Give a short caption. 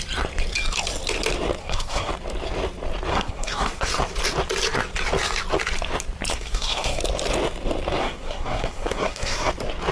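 Close-up crunching and chewing of ice chunks dusted with matcha powder: many small, irregular crunches, with a metal spoon moving through the ice in a steel bowl.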